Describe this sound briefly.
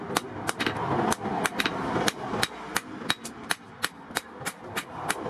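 Hand hammer striking a red-hot steel knife blank, forged from a broken disc brake, on an anvil.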